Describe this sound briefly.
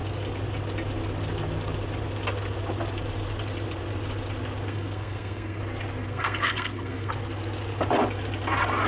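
Hot oil bubbling steadily in a metal pan as fried chicken fingers are lifted out.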